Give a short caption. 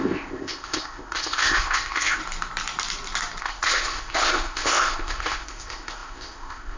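A cardboard trading-card hobby box being opened and its foil card packs handled and torn open. There is irregular crinkling, rustling and tearing, with some sharp crackles.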